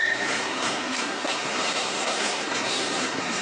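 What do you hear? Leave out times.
Passenger train wheels rolling through station track, clattering over rail joints and points.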